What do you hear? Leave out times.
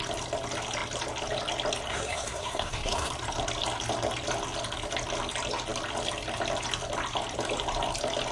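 Steady rushing of running water, like a tap running into a sink.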